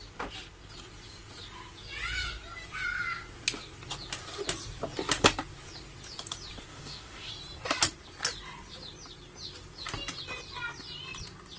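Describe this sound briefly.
Scattered clicks and knocks of hands handling a coffee maker's plastic housing and pulling at the wire push-on terminals at its switch. Birds chirp in the background, with short runs of calls.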